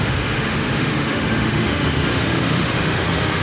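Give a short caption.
Empty cement tank wagons of a freight train rolling slowly past in rain: a steady rush of rain and wheel noise, with a low hum that comes and goes.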